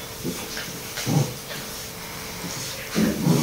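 Tibetan mastiffs play-fighting, giving low growls: a short one about a second in and a longer, louder one near the end.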